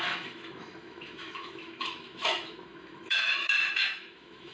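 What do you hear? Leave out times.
Metal kitchenware clattering as a plate is taken out and handled: a run of knocks and scrapes.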